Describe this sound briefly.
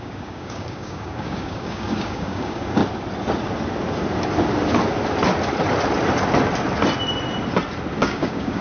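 Diesel-hauled heritage train running on jointed track.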